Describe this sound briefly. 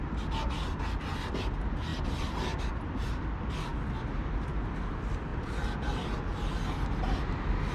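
Broad-tipped marker nib rubbing across a painted metal container in short, irregular scratchy strokes, over a steady low rumble.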